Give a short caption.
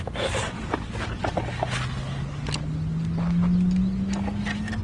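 Rustling of a fabric stuff sack and the clicks and rattles of a folding aluminium roll-table frame being pulled out and unfolded.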